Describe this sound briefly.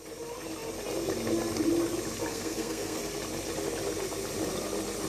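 Egg and brinjal masala gravy sizzling hard in an aluminium pan: a loud, steady hiss.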